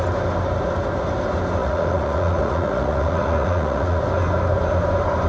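Steady low drone of a fishing boat's diesel engine under way, with the rush of wind and rough sea mixed in.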